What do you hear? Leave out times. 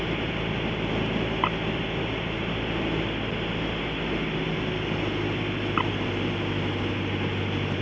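Piper PA-28-180 Cherokee's four-cylinder Lycoming O-360 engine and propeller droning steadily in the cabin on final approach to landing.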